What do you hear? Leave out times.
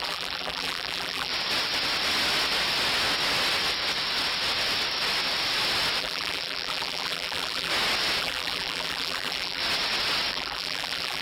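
Loud, steady static hiss that covers everything else, with no change in level.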